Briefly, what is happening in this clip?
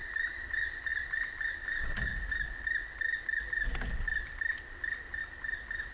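Black woodpecker calling.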